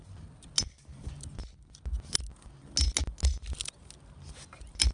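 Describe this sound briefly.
Hammer striking a steel chisel to cut a stay notch into a timber strainer post: a series of sharp, ringing metallic strikes at an uneven pace, some single and some in quick clusters.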